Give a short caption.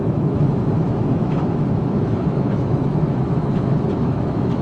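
Steady low drone of an Airbus A330-300 airliner's cabin in cruise, heard inside the lavatory, with a few brief clicks from handling the fittings.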